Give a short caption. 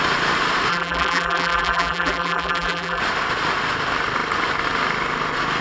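Steady wind rush and road noise on a motorcycle-mounted camera at highway cruising speed, over the even hum of the motorcycle's engine holding a constant speed.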